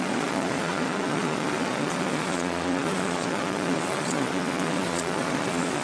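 Box fan running with a steady hum. From about halfway through come five or six faint, brief scrapes as a small pocketknife blade is drawn lightly across a ceramic sharpener.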